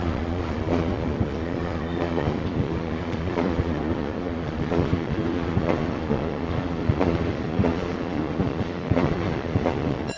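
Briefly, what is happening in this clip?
Loaded car-carrier freight wagons rolling past with a steady run of wheel knocks over rail joints.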